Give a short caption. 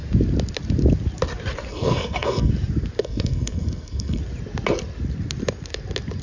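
A metal ladle stirring and scooping milk in a metal pot: the milk sloshes as it is lifted and poured back, and the ladle clinks and scrapes against the side of the pot. Sharp clicks are scattered throughout.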